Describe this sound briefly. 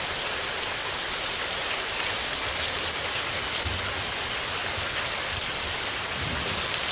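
Steady rain falling, an even hiss with scattered drops ticking through it.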